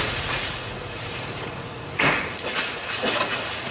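A single sharp click about two seconds in, followed by a couple of faint ticks, over a quiet background.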